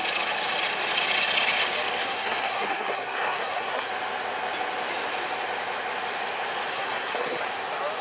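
Class 47 diesel locomotive's Sulzer V12 engine working steadily as the train pulls away, with the coaches rolling past close by.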